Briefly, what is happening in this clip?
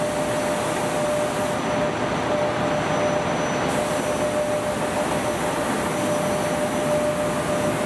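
Pull-up diaper production machine running on its trial run: a steady mechanical din with a steady whine through it.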